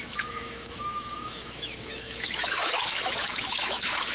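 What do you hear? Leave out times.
A steady, high insect chorus of crickets or similar insects.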